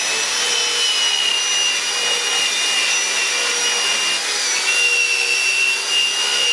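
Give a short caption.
Handheld electric die grinder with a small disc running continuously against carved wood, a steady high whine that wavers and dips in pitch as the disc bites and eases off.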